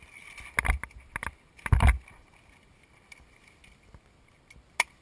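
Paper target crinkling and rustling in a few loud bursts as it is unfolded and handled, then a single sharp click from a hand stapler near the end.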